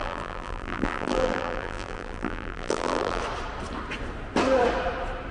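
Tennis rally: a ball struck back and forth by racquets and bouncing on the court, each hit a sharp pop that rings on in a large indoor hall. There are several pops, and the loudest comes about two and a half seconds in.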